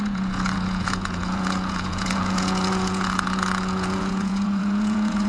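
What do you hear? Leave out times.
BMW E36 328i straight-six heard from inside the cabin at full throttle.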